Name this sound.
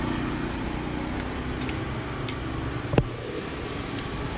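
vehicle engine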